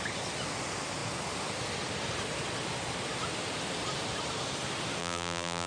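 Waterfall pouring, heard right in the falling water: a loud, steady rush.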